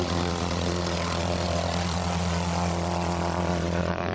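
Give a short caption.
Radial engine of a T-6 Texan-type single-engine military trainer running steadily on the ground with its propeller turning. It makes a loud, even, low-pitched engine note throughout.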